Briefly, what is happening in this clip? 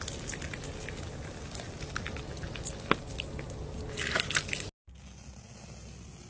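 Sand pressed through a wire mesh sieve with gloved hands.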